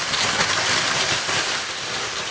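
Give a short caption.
Footsteps crunching in snow and a sled sliding over the snow behind them: a crackly hiss that fades slowly as they move away.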